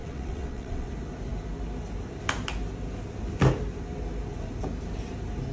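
Steady low rumble of a commercial kitchen extractor hood, with two light clicks about two and a half seconds in and a sharper knock about a second later.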